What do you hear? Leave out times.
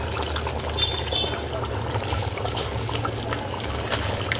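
Drained, soaked rice being poured from a bowl into a pot of mutton gravy: a steady wet pouring and trickling of grains into liquid, over a steady low hum.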